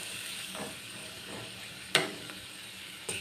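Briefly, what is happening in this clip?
Chopped tomatoes hitting a hot kadai of onion, ginger and garlic frying in butter.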